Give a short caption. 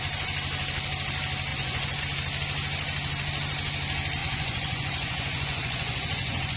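A band sawmill running and sawing through a teak log. It starts with a fast, even rattle.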